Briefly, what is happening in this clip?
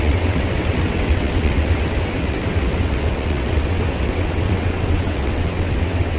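Wind rushing through the trees in a steady, rising and easing hiss, with low wind rumble on the microphone.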